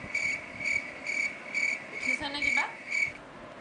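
A high-pitched chirp repeating evenly about twice a second, like a cricket's, stopping shortly before the end, with a brief voice sound partway through.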